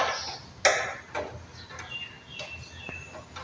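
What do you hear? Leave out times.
Sharp clicks and knocks, about seven spread out, of hard plastic parts being handled and seated as the cross-flow blower wheel and its motor are fitted into a split AC indoor unit's housing.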